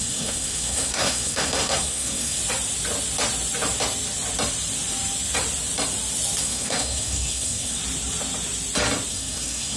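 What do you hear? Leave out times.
Lachha paratha frying in a pan, a faint steady sizzle.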